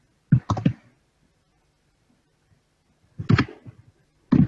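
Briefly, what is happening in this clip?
Computer keyboard and mouse clicks.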